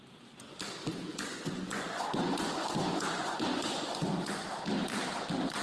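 Jump rope doing double unders on a hard floor, starting about a second in. The rope strikes the floor in sharp slaps about three times a second, two passes to each jump, between the duller thuds of shoes landing.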